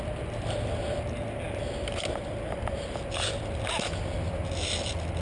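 Footsteps along a dirt woodland trail, with a few soft clicks and one sharp snap about four seconds in, over a steady low hum.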